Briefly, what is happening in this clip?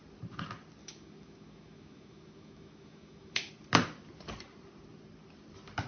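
A few sharp clicks and snips from scissors cutting a strand of craft pearls, with small knocks of tools being handled.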